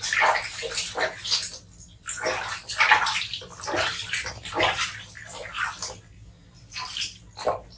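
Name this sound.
water splashing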